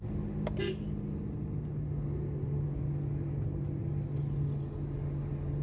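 Steady low engine and road drone from inside a moving car, with rumble on the phone's microphone. The sound cuts out completely for a moment just after the start, and there is a short click about half a second in.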